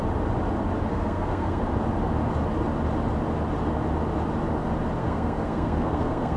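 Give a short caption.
Steady road noise inside a moving car's cabin.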